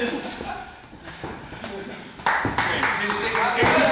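Boxing gloves landing punches in sparring: a few sharp hits, the first coming suddenly about two and a half seconds in, over shouting voices echoing in the gym hall.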